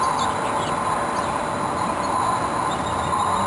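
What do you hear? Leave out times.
Steady hum of many bees foraging on a flowering winterberry holly bush.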